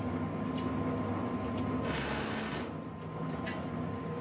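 Industrial twin-shaft shredder running, a steady motor hum under its turning steel cutters, with scattered clicks and a short burst of scraping about two seconds in.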